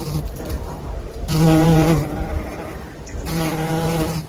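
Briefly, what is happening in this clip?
A bumblebee buzzing in flight as it forages from flower to flower.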